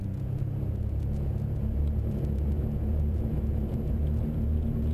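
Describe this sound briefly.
Twin piston engines of a Piper PA-34 Seneca II running steadily, heard from inside the cockpit.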